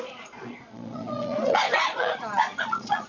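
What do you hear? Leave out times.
Dog barking and yipping in short, repeated calls.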